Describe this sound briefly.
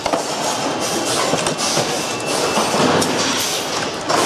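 Plastic and metal parts of a pachinko machine's frame clattering, scraping and knocking as they are pulled apart and handled, with thin high squeals from parts rubbing against each other over a steady workshop noise.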